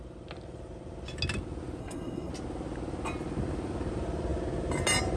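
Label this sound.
impact wrench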